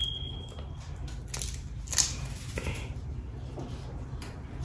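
Boiled shrimp being peeled by hand: scattered crackles and snaps of shell, with the sharpest crack about two seconds in.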